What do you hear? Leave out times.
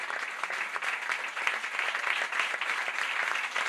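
Audience applauding: many hands clapping in a dense, steady stream that keeps going.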